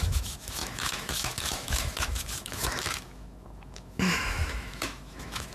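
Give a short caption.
A deck of oracle cards being shuffled and handled.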